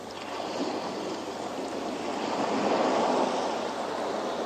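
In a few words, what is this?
sea waves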